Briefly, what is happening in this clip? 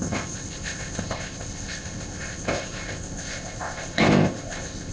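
A steady high-pitched tone over a low steady hum, with faint rustling clicks and two sharp knocks.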